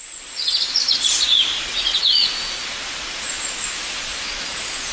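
Small birds chirping and trilling in quick bursts for the first couple of seconds, then thinner high whistled calls, over a faint steady hiss of outdoor ambience. The sound fades in from silence.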